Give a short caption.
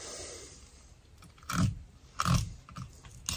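Small fish knife cutting a bream fillet on a wooden bench top.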